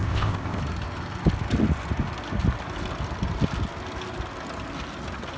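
Wind buffeting the microphone in low, irregular thumps, over the running of a cement mixer's drive that turns a spit through a chain and sprockets.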